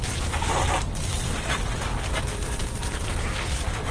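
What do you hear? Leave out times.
Garden hose spraying water, a steady hiss that swells and dips as the spray moves.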